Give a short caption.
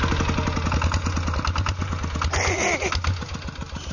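Single-cylinder diesel engine of a Kubota-type two-wheel walking tractor pulling a loaded trailer, running with a rapid, steady putter.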